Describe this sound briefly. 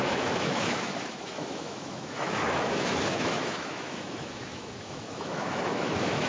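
Ocean surf: waves washing in and drawing back.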